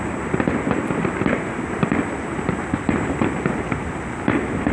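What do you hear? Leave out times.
Aerial fireworks display.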